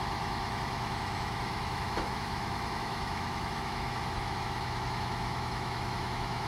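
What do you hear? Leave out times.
Front-loader garbage truck's diesel engine running with a steady high whine while its forks work a steel dumpster.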